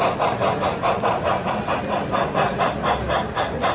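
Sound-equipped HO scale model steam locomotive chuffing through its onboard speaker: a quick, even rhythm of several hissing exhaust beats a second as the engine runs along the track.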